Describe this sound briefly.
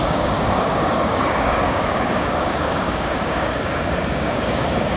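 Atlantic Ocean surf breaking and washing up a sandy beach: a steady, continuous rush of waves.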